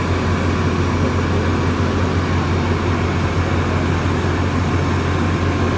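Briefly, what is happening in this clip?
Fire apparatus diesel engines running steadily: a constant low drone with a faint, high, unchanging whine above it.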